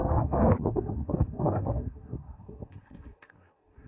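Loud rustling and crunching noise close to the microphone, strongest for about the first two seconds, then dying away to near quiet with a few faint clicks.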